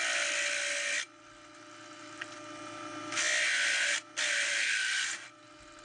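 Drill bit cutting through 3 mm steel angle: a loud grinding cut for about the first second, then the drill spinning free, then a second two-second cut starting about three and a half seconds in, broken by a brief pause, before the drill spins free again.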